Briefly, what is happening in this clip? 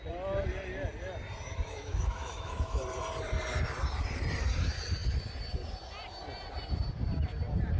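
Electric ducted-fan model jets (Freewing F-22s) flying passes.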